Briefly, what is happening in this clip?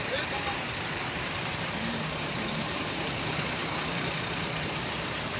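Steady low hum of an idling bus engine, running on without change.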